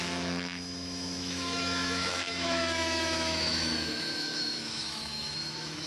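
Align T-Rex 600E electric RC helicopter flying 3D aerobatics overhead: its motor and rotor blades make a steady, layered tone that shifts in pitch and loudness a few times as it manoeuvres.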